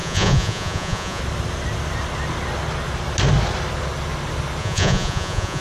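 Three sharp knocks on the aluminium canopy frame, irregularly spaced, with a fourth at the very end, over a low steady background rumble.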